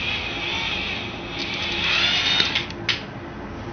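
Electric facial cleansing brush whirring as it scrubs skin, with small crackles from the bristles and a brief dip just after a second in. A sharp click sounds about three seconds in.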